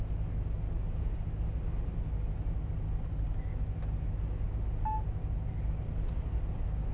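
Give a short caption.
Volvo FH 460 truck's six-cylinder diesel engine running at a steady cruising speed, heard from inside the cab as a steady low drone mixed with road noise.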